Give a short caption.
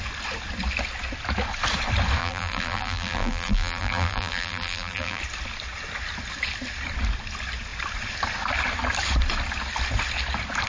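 Sea kayak pushing through choppy water: continuous low wind rumble and water rushing and splashing along the hull. Several sharp thumps as waves slap the bow.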